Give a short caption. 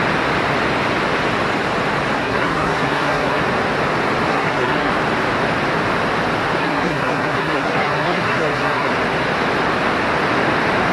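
Ocean surf making a steady, even roar with no single wave break standing out.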